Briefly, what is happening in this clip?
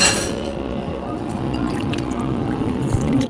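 Ladle scooping pasta e fagioli soup in a pot, the soup sloshing and dripping.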